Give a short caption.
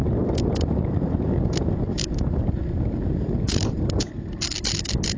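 Steady wind rumble on the microphone of a camera carried on a moving bicycle, with scattered clicks and rattles.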